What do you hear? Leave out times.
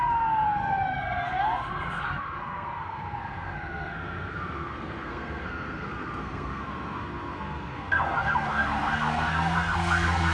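Several emergency-vehicle sirens wailing at once, in slow overlapping rising and falling sweeps.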